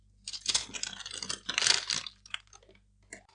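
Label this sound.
bread knife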